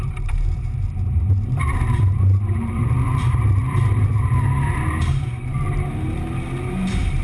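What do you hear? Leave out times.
Drift car engine revving hard with the tyres squealing as the car slides. The squeal comes in three stretches.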